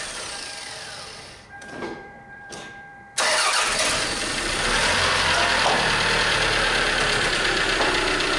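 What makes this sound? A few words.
car engine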